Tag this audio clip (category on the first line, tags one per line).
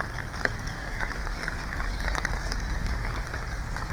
Soundscapes > Nature
data-to-sound
Dendrophone
phenological-recording
raspberry-pi
weather-data